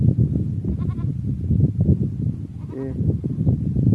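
Goats bleating, two short calls: a high thin one about a second in and a lower one about three seconds in, over a steady low rumble.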